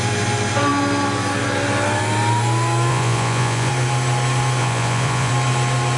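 ProLight benchtop CNC mill running as its end mill cuts machinable wax, a steady motor hum with a whine over it. The whine rises in pitch from about a second in and settles steady after about three seconds, as a speed override is turned up.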